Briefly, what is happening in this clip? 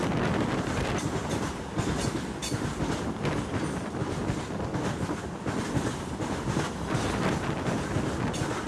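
WDG4D diesel locomotive passing close by at speed.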